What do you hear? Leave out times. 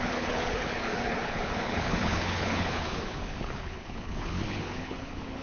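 A car driving past.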